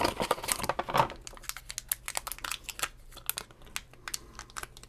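Crinkling and crackling of a roll of Zots adhesive dots as a dot is peeled off its release liner: a run of small, sharp crackles.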